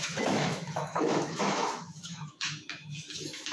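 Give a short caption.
People eating at close range, slurping papaitan soup from spoons and bowls.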